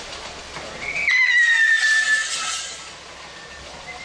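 A loud whistle about a second in: one long note that slides slowly down in pitch over about a second, over the noise of a crowd.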